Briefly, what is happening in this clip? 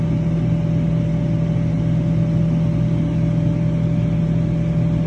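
Steady low hum of a running electric motor, constant in pitch and level.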